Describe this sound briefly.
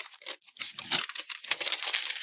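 Parchment sheet crinkling and rustling under a rolling pin as cookie dough is rolled flat beneath it, in repeated strokes with short pauses between them.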